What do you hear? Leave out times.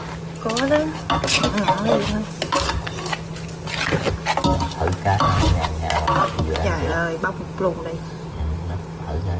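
A plastic pestle and spoon working shredded green papaya salad in a stainless steel bowl: irregular clicks, knocks and scrapes against the metal as the salad is bruised and tossed in the bowl in place of a mortar.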